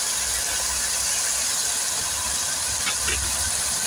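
Mutton keema sizzling gently in a pot on the stove: a faint, steady hiss with a low rumble underneath.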